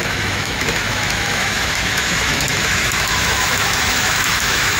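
Model electric train running along the layout track past close by: a steady rushing hiss of wheels on the rails that grows louder over the first few seconds, with scattered faint clicks.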